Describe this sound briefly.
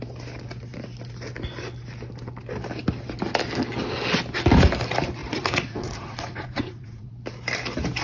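Hands crinkling, rustling and tearing tissue-paper packing inside a cardboard shipping box.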